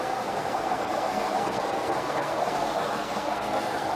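Numbered bingo balls tumbling in a clear draw globe as it is turned, a steady rolling rattle.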